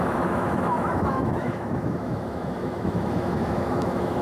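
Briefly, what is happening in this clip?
Steady rumble of a ferry's engines, with wind on the phone microphone.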